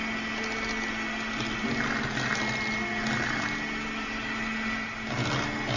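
Electric mixer running steadily, beating eggs, sugar and vanilla into a fluffy batter.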